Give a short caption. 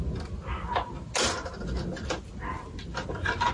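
Light plastic clicks and taps of toy kitchen utensils and play food against a plastic toy pan and stove.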